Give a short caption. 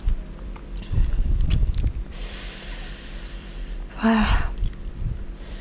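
Close-miked breathing and chewing of someone reacting to very spicy food.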